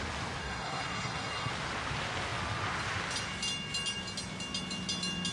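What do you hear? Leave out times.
Cars passing on the road at a railroad grade crossing.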